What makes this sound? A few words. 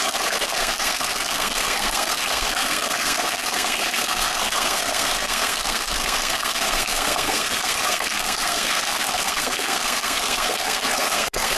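aquarium water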